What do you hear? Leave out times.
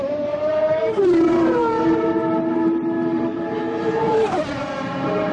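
Honda V12 of a 1991 McLaren MP4/6 Formula One car at full throttle, accelerating hard. Its high engine note drops sharply at three upshifts.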